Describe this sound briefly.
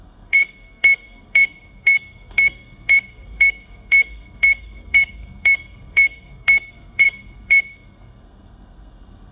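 HC-204 omnidirectional 2D barcode scanner beeping to confirm each successful read.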